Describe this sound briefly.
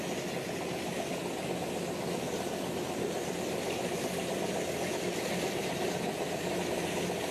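Kubota DC93 rice combine harvester's diesel engine and threshing machinery running steadily under load while it cuts standing rice.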